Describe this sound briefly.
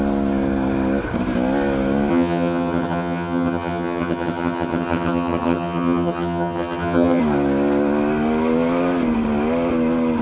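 Dirt bike engine running under way, its pitch rising and falling over and over as the throttle is opened and closed.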